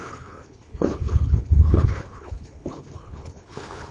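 Footsteps of someone walking along a carpeted corridor, soft thuds about once a second, with a low rumble about a second in lasting roughly a second.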